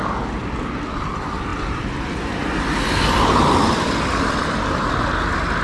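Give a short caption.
Wind rumbling on the microphone and road noise while riding a bicycle.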